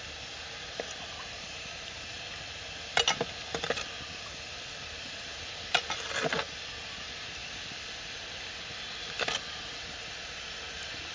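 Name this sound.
tongs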